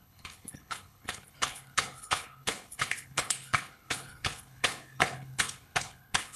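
Hands slapping a thin sheet of wheat-flour roti dough, patting it from palm to palm to stretch it: sharp, even slaps, about three a second, starting under half a second in.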